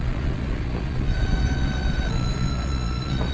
Tamsui Line, Taipei City - Tamsui Line (Taipei Metro)
from Beitou Station to Mingde Station, Binaural recordings, Zoom H4n + Soundman OKM II
Beitou District, 西安街二段257號